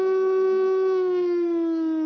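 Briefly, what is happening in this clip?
STL-10 electromechanical tsunami siren sounding its short alert in a weekly test. It winds up.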